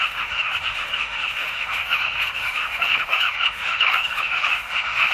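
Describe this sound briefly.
Dense chorus of a carmine bee-eater colony.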